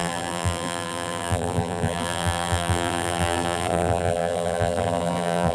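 Gasoline chainsaw running with its bar buried in a log, the engine pitch sagging and recovering several times as it cuts. The operator says the saw is acting up on this cut.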